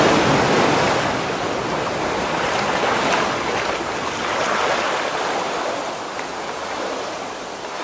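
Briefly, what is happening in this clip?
Ocean surf.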